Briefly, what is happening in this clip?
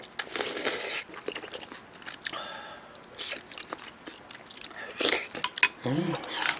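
Close-miked chewing of a mouthful of tofu and beef from a bulgogi hot pot.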